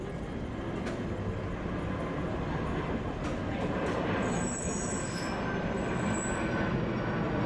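Electric streetcar (1915 Twin City Rapid Transit car No. 265) rolling on its rails toward the listener, its running noise growing slightly louder. For a couple of seconds near the middle its steel wheels squeal high, the squeal stepping down in pitch.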